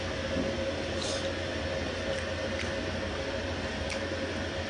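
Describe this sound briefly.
Steady low hum of room tone, like a fan or refrigerator running, with a few faint, scattered clicks from chewing a mouthful of food.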